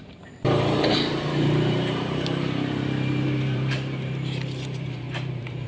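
Generator (genset) engine sound cutting in abruptly about half a second in and running on as a steady drone, easing slightly about three and a half seconds in.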